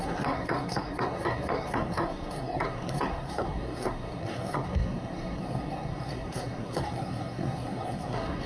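Knife chopping food on a cutting board, quick even strokes about four a second that slow and stop about three and a half seconds in, with one low thump shortly after. A steady faint hum continues underneath.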